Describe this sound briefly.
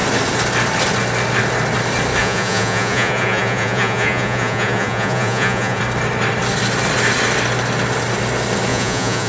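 Small metal lathe running steadily, its tool boring out a spinning steel spacer flange, with a steady motor hum under the cutting noise.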